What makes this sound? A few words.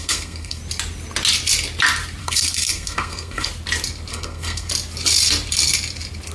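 wire handling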